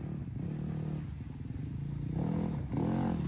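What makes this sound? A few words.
dirt bike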